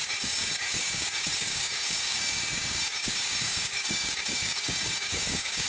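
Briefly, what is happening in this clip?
Table saw running and cutting the finger-joint slots in spruce boards.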